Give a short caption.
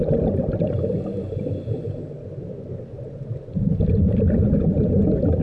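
Scuba breathing heard underwater through the regulator.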